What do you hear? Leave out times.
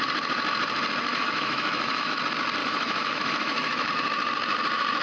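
LG three-phase washing machine motor, fed by a variable-frequency drive, running steadily at speed as it drives a bank of small generators. It makes a continuous mechanical whirr with a steady high whine.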